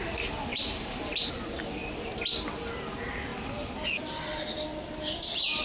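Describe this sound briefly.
Small birds chirping and calling.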